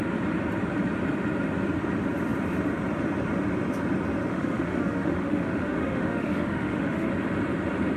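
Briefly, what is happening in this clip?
Steady, unchanging drone of a jet airliner in flight, engine and airflow noise as heard from inside the cabin, with a few faint steady hums in it.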